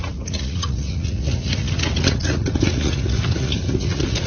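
Soft rustling and crinkling of a plastic kite and its packaging being handled, with small scattered clicks, over a low steady hum inside the car.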